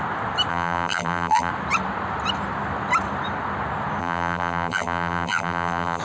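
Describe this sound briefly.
Belgian Malinois puppy barking in short, high-pitched barks at irregular intervals.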